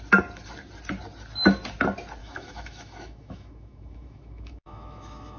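Wooden spoon stirring and scraping thickened coconut sauce in a stainless steel saucepan, with a few sharp knocks of the spoon against the pot in the first two seconds. A faint steady hum follows near the end.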